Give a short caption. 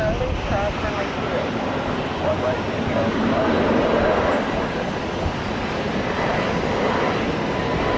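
Spirit Airlines Airbus A320-family jet taking off: its twin turbofan engines at takeoff thrust, a steady loud roar through the takeoff roll and lift-off.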